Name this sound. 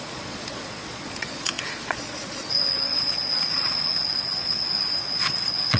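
chopping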